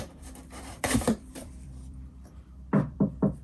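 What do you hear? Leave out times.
A cardboard shipping box being opened with a dull knife.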